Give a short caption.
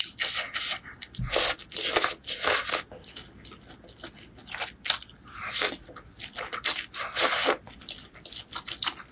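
Close-up eating sounds of pork noodle soup: noodles slurped and chewed, with wet mouth clicks and smacks coming in quick, irregular succession.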